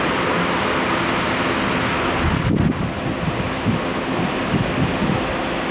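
Steady rushing background noise, easing slightly about halfway through, with a brief low sound near the middle.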